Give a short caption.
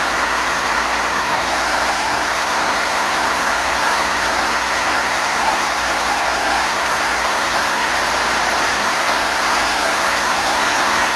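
Marx toy trains running on a tinplate track layout: steady running noise of metal wheels on the rails together with the locomotives' electric motors, unchanging throughout.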